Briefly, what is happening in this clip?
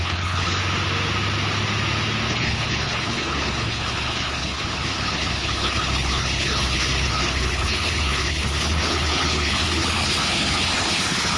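Heavy diesel coal-hauling trucks running on a haul road: first a tractor unit pulling a side-dump trailer, its engine running steadily.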